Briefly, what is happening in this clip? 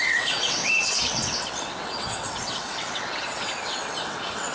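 Songbirds singing.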